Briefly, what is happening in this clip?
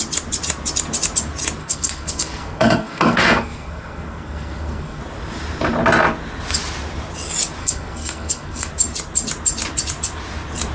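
Long curved grooming scissors snipping along the edge of a cockapoo's long ear hair: many quick, light snips in runs. A few louder short noises come in between them.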